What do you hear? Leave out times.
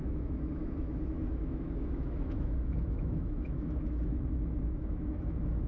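Steady low rumble of a car driving, heard from inside the cabin: tyre and engine noise with a constant low hum.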